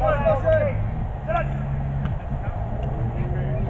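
Voices of players and onlookers calling out during a play in an outdoor football game, over a steady low hum.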